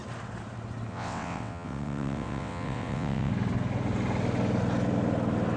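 An engine running with a steady low drone that swells louder about two to three seconds in.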